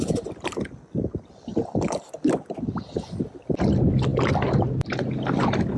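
Seawater sloshing and gurgling around a camera held underwater, with irregular knocks and splashes. A low steady hum joins a little past halfway, and the sound cuts off abruptly near the end.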